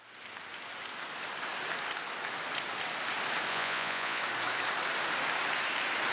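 Crowd applauding, a dense steady clatter of many hands, swelling in about half a second in and holding steady.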